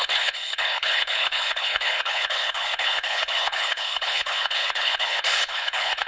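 Radio static hissing, cut by rapid, evenly spaced clicks as a radio scanner, a spirit box, sweeps through stations.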